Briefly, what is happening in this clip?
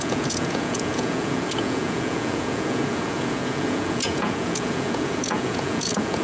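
An engine running steadily, with scattered light clicks over it.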